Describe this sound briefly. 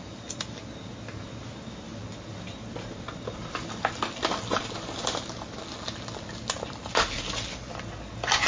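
Hands opening a small cardboard trading-card box and tearing open a foil card pack.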